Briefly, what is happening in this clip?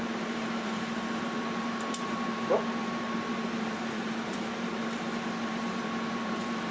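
TIG welding arc from a Lincoln Square Wave TIG 200 buzzing steadily over an even hiss while filler rod is laid into a deep V-groove.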